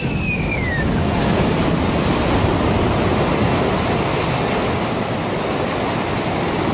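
Loud, steady rumbling roar of concrete rubble coming down as a demolished building's elevator shaft collapses; it starts suddenly and holds steady. A brief high tone rises and then falls near the start.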